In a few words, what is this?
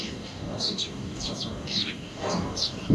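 bird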